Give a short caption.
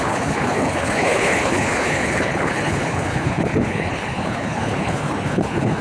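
Small waves breaking and washing up a sandy beach in a steady surf hiss.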